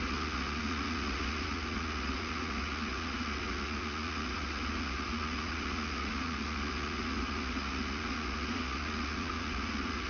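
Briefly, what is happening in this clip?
Light propeller airplane's engine and propeller droning steadily in flight, heard from on board, at an unchanging pitch.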